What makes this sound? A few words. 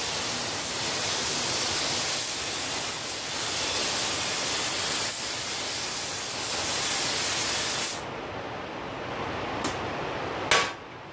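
spray gun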